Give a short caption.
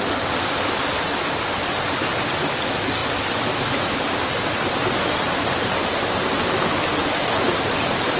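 Water rushing steadily through a small weir into a mill stream, a dense even splashing with no rhythm or tone.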